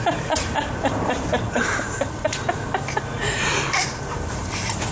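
A person's laughter: a run of short bursts, about four a second, that fade away over the first three seconds, followed by a soft breath.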